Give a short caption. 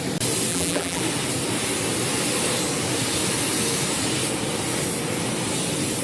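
Gravity-feed air spray gun hissing steadily as compressed air atomizes adhesion promoter onto motorcycle body parts.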